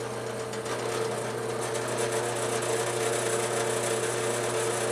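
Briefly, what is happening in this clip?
Drill press running a homemade milling spindle.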